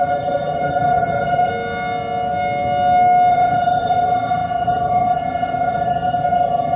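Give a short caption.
Outdoor warning siren sounding a steady chord of tones that holds its pitch while its loudness slowly swells and fades.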